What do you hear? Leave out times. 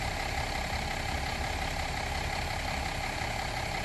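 Diesel railway engines running steadily with a low rumble.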